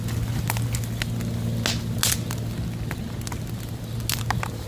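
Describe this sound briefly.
Wood campfire burning.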